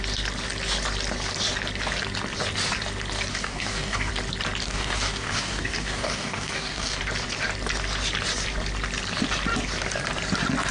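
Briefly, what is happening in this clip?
Irish Setter puppies eating dry kibble together from a metal feeding dish: a steady mass of crunching, chewing and small clicks of kibble against the dish, with a few louder knocks. A steady low hum runs underneath.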